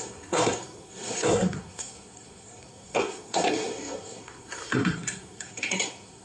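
A serving spoon clanking and scraping against the inside of a pressure cooker as the last of the cooked chana dal and bottle gourd is scooped out: about six sharp metallic knocks a second or so apart, with softer scraping between them.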